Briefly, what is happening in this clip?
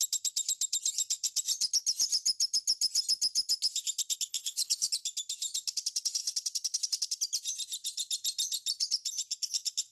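Lovebird's long chattering trill (ngekek panjang).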